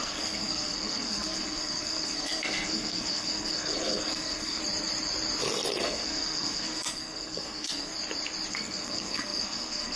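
Crickets chirping steadily in a continuous high trill. About five and a half seconds in comes a short slurp as dressing is sipped from a spoon, followed by two sharp clicks.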